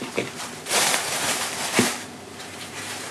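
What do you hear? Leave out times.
Thin plastic bags rustling and crinkling in uneven surges as cling-film-wrapped rolls are handled and slipped into them.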